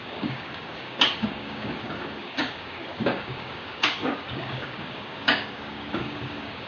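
Manual high-lift rack jack on a steel fodder baling press being pumped by hand, giving a sharp click with each stroke of the handle, about one every second or so, as it drives the press plate down onto the grass.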